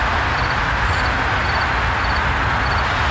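Steady outdoor background: a low rumble with a light hiss, and faint insect chirps, short pulsed calls repeating at an even pace, between one and two a second.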